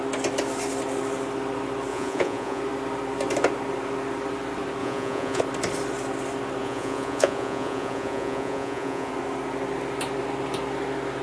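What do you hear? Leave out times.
Steady electric appliance hum, running evenly, with a few light clicks and knocks at scattered moments.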